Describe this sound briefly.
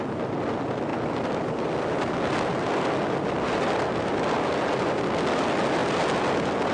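Steady rush of wind over the microphone of a camera riding on a motorcycle at highway speed, with no distinct engine note standing out.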